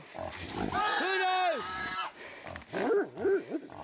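Caught feral pig squealing as hunting dogs hold it: one long squeal about a second in, then a run of short squeals near the end.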